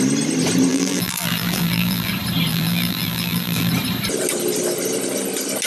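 An open-end spanner tightening a bicycle pedal into its crank arm, with a couple of sharp metallic clicks, one about a second in and one near the end, over faint low tones.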